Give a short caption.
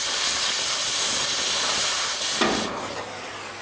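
Oxy-fuel cutting torch cutting rusted steel.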